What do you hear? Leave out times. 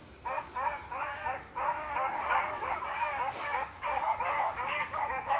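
Beagles baying in the brush.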